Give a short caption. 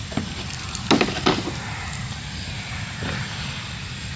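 Firewood being handled at a campfire pit.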